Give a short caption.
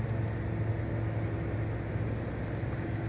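Heavy construction machine's engine running steadily, a continuous low hum with no revving.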